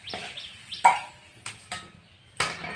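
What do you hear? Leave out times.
Metal spatula scraping and clinking against a metal kadai as fried potato pieces are scooped out, with many quick high bird chirps over it.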